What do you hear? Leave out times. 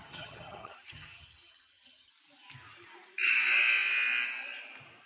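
A basketball bouncing on a hardwood gym floor.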